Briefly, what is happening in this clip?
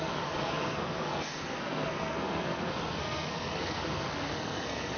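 Lufthansa Boeing 747-400's four turbofan engines on final approach, a steady rushing noise with a faint steady whine.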